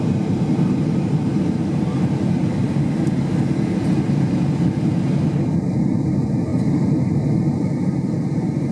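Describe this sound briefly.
Boeing 767-300ER cabin noise in flight: a steady low roar of the engines and the airflow, heard from inside the passenger cabin beside the wing.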